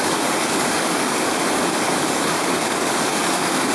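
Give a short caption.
Whitewater rapid rushing steadily: the continuous, even noise of a river wave breaking over a ledge, with no separate splashes standing out.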